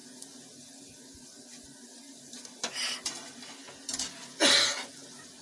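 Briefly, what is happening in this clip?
Metal slotted skimmer scraping and clinking against a frying pan and a steel plate as fried bread cubes are scooped out of hot oil, over a faint sizzle of the oil and a steady low hum.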